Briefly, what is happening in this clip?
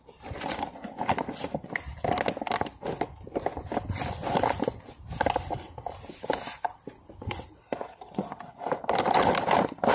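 Damp deer hide being dragged back and forth over the edge of a plastic sawhorse to break it down into soft buckskin.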